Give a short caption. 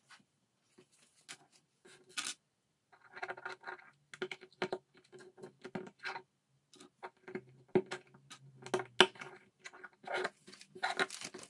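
LEGO pieces clicking and clattering: loose plastic bricks picked from a pile on a table and pressed together, many irregular sharp clicks with short quiet gaps between.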